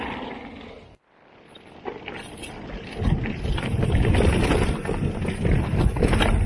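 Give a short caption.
Mountain bike riding down a rough dirt trail: tyres rolling over dirt, leaves and rocks, with knocks and rattles from the bike over bumps and wind rumbling on the microphone.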